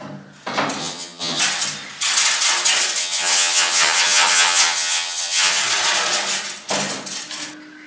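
Clattering and rattling inside the metal firebox of a wood heater where a pale-headed rosella is trapped, as hands reach in for the bird. Knocks come first, then a dense burst of rapid rattling from about two seconds in lasts around three seconds, then a few more knocks.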